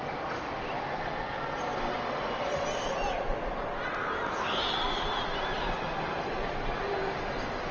Tate Modern, London, UK - Turbine Hall - Superflex One Two Three Swing.
Turbine Hall - Superflex One Two Three Swing installation.
Recorded from directly under the large swinging silver ball in the massive Turbine Hall. Many children having great fun on the huge swings.
Recorded on a Zoom H5.